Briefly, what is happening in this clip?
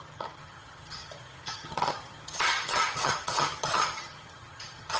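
Kitchen knife chopping an onion on a plastic cutting board.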